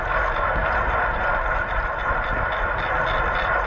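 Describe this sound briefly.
Steady wind rush and buffeting over a bicycle-mounted action camera's microphone at racing speed, with road and bike noise from the fixed-gear bike underneath.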